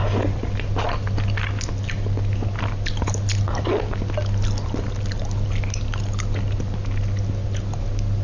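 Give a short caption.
Close-up eating sounds of a person working through a bowl of noodle soup: wet chewing, biting and crunching, with many small mouth clicks and slurps of noodles.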